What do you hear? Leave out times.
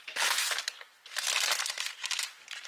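Plastic bakery bag crinkling as it is handled and snipped with kitchen scissors. It comes in several rustling bursts.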